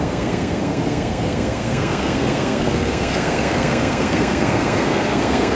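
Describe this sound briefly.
Ocean surf breaking and washing up a sandy beach, a loud, steady wash of waves.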